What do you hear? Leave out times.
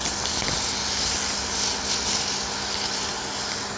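280-grit sandpaper held against a walnut handle spinning on a wood lathe.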